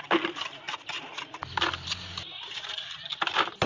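Broken concrete being knocked and scraped around a ceramic squat toilet, with a sharp knock about a third of a second in, and a hammer blow on the concrete near the end as the floor is broken up for demolition.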